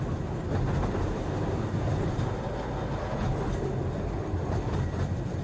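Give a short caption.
Train running on the rails: a steady low rumble with irregular clicks of the wheels over rail joints.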